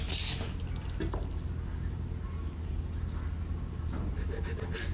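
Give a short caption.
Workbench handling sounds: a hand rubbing along a wooden board with small knocks.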